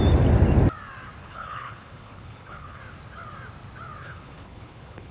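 A loud steady rushing noise cuts off abruptly after about a second and a half. Then, over quiet outdoor ambience, a crow caws about five times, about half a second apart, each caw falling in pitch.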